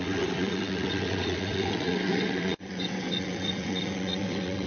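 Kubota DC-70 Plus combine harvester's diesel engine running steadily under load while cutting rice in a waterlogged paddy. The sound drops out for an instant about halfway, then the drone carries on with a string of short high peeps over it.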